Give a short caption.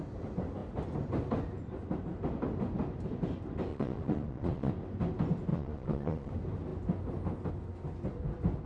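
Tobu 8000 series electric train running, heard inside motor car MoHa 8270: a steady rumble of wheels and traction motors with scattered rattles.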